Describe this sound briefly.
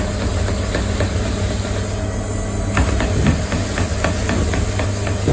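Electric potter's wheel running with a steady hum while a lump of wet clay is pressed and centred by hand on the spinning wheel head.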